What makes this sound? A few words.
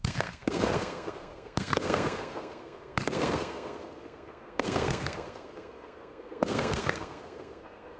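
firework cake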